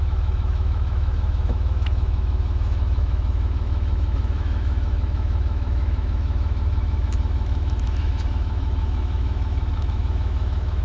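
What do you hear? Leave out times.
2007 Land Rover Discovery 3's 2.7-litre TDV6 diesel engine idling steadily.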